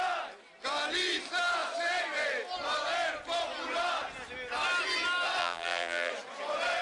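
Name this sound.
crowd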